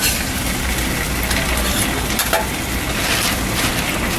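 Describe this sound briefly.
Steady low machine hum of a street food stall with faint griddle sizzling, and three sharp clicks as a metal spatula sets a sauced patty onto the foil-wrapped bun.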